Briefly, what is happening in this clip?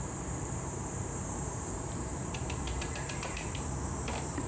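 A blown glass sake cup being knocked off its punty rod.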